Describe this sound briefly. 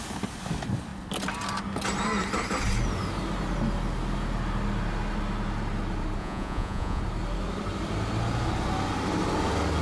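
Subaru EJ25 2.5-litre flat-four engine started.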